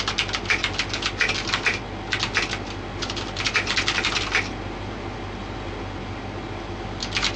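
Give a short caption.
Filco mechanical keyboard with Cherry MX Blue switches being typed on fast, each keystroke a sharp click.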